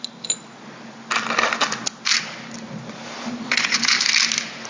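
A forged aluminum clutch lever clinking and scraping against a drilled aluminum fixture plate as it is set in place by hand: two short clusters of light metallic clicks, a couple of seconds apart.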